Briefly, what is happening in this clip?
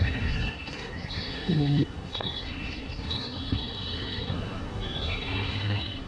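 Japanese robin (komadori) singing.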